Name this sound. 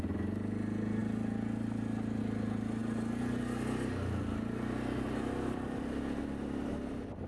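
ATV engine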